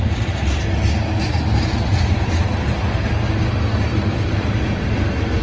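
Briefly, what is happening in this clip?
Freight train's tank cars and covered hoppers rolling past: a steady rumble of steel wheels on rail.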